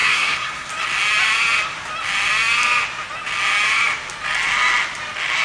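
White-tailed black cockatoos calling: a run of about six harsh, wailing calls, one roughly every second.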